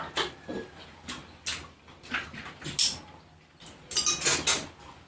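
Eating sounds close to the microphone: irregular sharp mouth smacks and clicks as crab and snails in coconut milk are eaten by hand, the loudest about two and a half seconds in.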